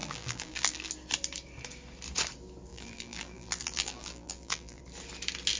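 Foil wrapper of a Panini Mosaic basketball card pack crinkling and tearing as it is peeled open by hand: a run of irregular sharp crackles.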